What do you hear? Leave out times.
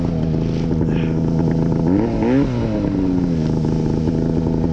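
Arctic Cat Alpha One mountain snowmobile's two-stroke engine revving hard through deep powder, its pitch rising and falling over and over.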